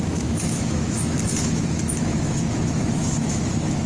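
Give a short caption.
Steady low drone of a vehicle's engine and road noise, heard from inside while it drives along.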